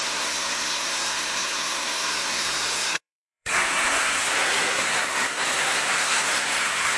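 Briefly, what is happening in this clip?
Heavy tropical rain falling in a steady, even hiss.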